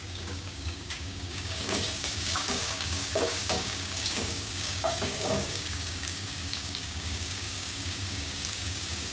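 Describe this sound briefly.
Oil in a granite-coated nonstick wok crackles a few times.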